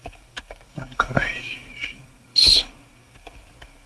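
Computer keyboard typing: a scattering of individual keystrokes. A short breathy hiss about two and a half seconds in is the loudest sound, with softer breathy mouth sounds just before it.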